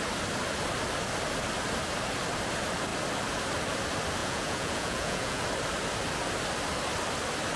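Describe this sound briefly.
Rain-swollen mountain river rushing in spate, a loud steady roar of fast, high water.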